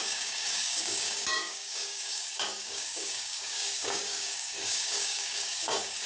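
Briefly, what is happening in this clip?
Ground pepper, cumin and garlic paste sizzling in hot oil with shallots and curry leaves in a stainless steel pot.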